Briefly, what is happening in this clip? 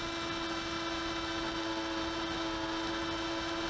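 Electric motor and propeller of an RMRC Penguin FPV plane whining steadily in flight, heard from the camera aboard with rushing air.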